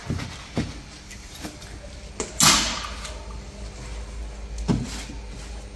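A few light handling clicks, then one sharp knock about two and a half seconds in and a smaller one about four and a half seconds in: a drink can wrapped in a paper towel being set against a car door's side window glass.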